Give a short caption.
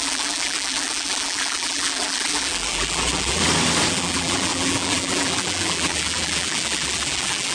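Fountain jets splashing steadily onto wet brick paving, a dense hiss of falling water whose tone shifts abruptly a few times where the shots change. A low hum runs beneath it in some stretches.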